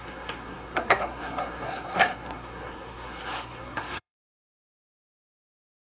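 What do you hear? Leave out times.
Metal hand tools clinking against a steel frame bolt as a wrench and socket are handled.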